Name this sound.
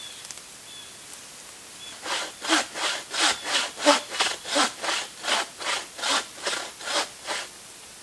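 saw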